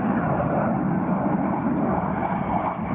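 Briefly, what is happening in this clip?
Display jet aircraft flying past trailing smoke: loud, steady jet engine noise that swells slightly and never stops.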